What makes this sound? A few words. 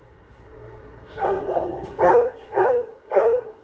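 dog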